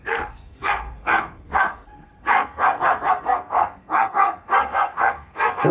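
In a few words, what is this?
dog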